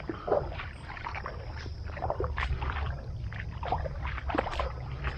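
Kayak paddle strokes in shallow water: irregular small splashes and drips from the blade dipping in and lifting out.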